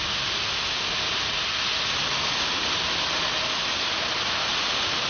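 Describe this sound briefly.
A steady, loud hiss of shop background noise.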